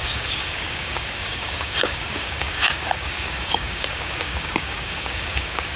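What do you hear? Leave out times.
Macaques eating mango.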